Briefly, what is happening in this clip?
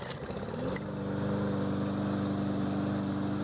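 Briggs & Stratton 550EX 140cc single-cylinder lawn mower engine pull-started after a carburetor cleaning.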